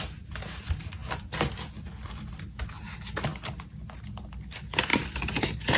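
Paper banknotes and cash-binder envelopes rustling and crinkling as cash is handled and sorted: a string of short, irregular crinkles and soft taps.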